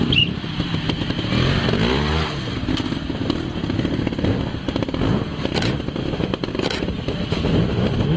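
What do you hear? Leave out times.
Trials motorcycle engines revving up and down in repeated rises and falls of pitch as riders climb rock steps, with occasional sharp knocks.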